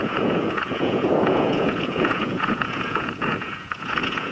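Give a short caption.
Mountain bike riding down a dirt forest trail: tyres rolling over the rough ground, with constant rattles and clicks from the bike and a rushing noise that rises and falls in swells.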